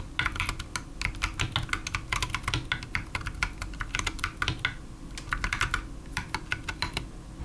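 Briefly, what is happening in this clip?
Continuous typing on a 60% mechanical keyboard with stock, unlubed Durock T1 67 g tactile switches and SA-profile keycaps in a resin Tofu case. The keyboard sits directly on an oak desk with no mousepad, and the keystrokes come in a rapid, unbroken run with only brief thinner spells.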